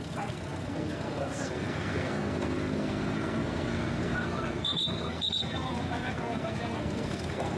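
Busy street noise with cyclists passing: a motor vehicle engine hums steadily through the middle, with scattered voices, and two short high rings sound close together about five seconds in.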